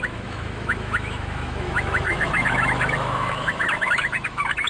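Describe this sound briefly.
Red-vented bulbuls calling in bursts of fast chattering notes.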